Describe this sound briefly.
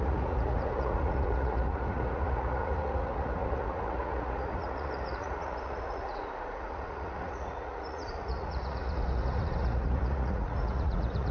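LNER V2 three-cylinder 2-6-2 steam locomotive 4771 'Green Arrow' running with its train, a steady din of exhaust and wheels on the rails.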